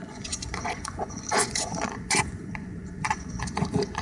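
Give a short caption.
Ecuadorian land hermit crab handling a new shell during a shell change: irregular clicks and scrapes of its legs and claws on shell and sand.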